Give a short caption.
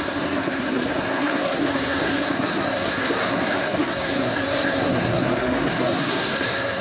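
Belt-driven wood lathe running with a steady hum while a hand-held chisel cuts a spinning wooden rolling pin; the scraping of the cutting comes and goes as the tool is worked along the wood.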